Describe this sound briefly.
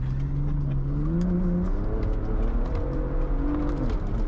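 Ford Bronco Raptor's 3.0 L twin-turbo V6 under throttle, heard from inside the cabin on a dirt track.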